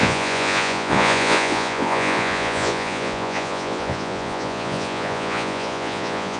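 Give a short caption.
Paddle and freestyle kayak churning the water in repeated splashy surges during stalls and tipping moves, over a steady wash of moving water.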